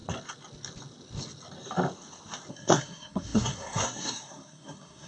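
Scattered rustles and light taps of hands handling decorations and working them into an artificial pine wreath. The loudest is about two and a half seconds in.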